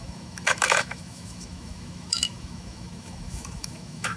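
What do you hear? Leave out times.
Light clicks, taps and rattles of a small plastic toy crate and a diecast model rear-loader garbage truck handled by hand as the crate is tipped into the hopper, with a few short rustling scrapes of paper scraps going in.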